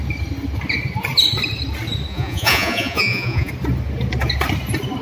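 Badminton shoes squeaking on the court mat during a doubles rally, with a few sharp racket-on-shuttlecock smacks, the loudest about one and two and a half seconds in.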